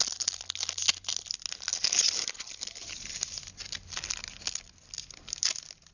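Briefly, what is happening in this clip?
Foil Yu-Gi-Oh booster pack wrappers being torn open and crinkled: a dense, irregular run of crackles and rustles.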